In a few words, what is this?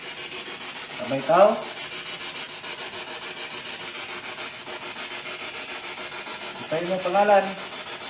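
knocking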